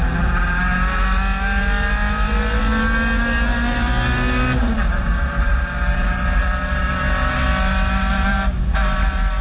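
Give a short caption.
Toyota AE86's four-cylinder engine heard from inside the cabin, pulling hard with its pitch climbing in three long runs through the revs. Each run breaks off with a sudden drop at a gear change or lift.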